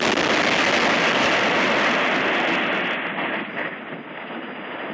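Aftermath of an explosive bridge demolition: the blast's loud, sustained noise and the bridge structure crashing down. It eases after about three seconds into a fainter, continuing rumble.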